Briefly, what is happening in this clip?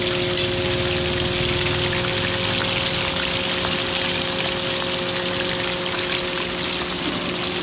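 Fish frying in oil on a large flat iron tawa griddle: a steady sizzling hiss, with a few sharp clicks of metal tongs on the griddle. A steady low hum runs underneath.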